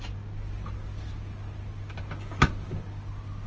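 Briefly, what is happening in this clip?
Ratchet of a 3/8-inch Sealey click-type torque wrench ticking in short irregular runs as the camshaft bearing cap nuts are tightened to 20 Nm.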